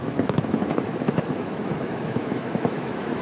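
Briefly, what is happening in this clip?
Fireworks display: aerial shells bursting in sharp bangs at irregular intervals.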